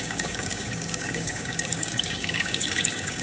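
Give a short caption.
Aquarium filter and air line bubbling and trickling steadily in the tank.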